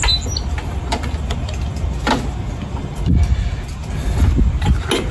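A few faint, scattered clicks and knocks of hand tools and parts being handled, over a low steady rumble.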